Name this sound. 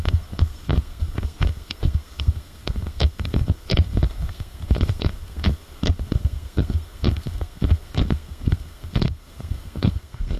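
footsteps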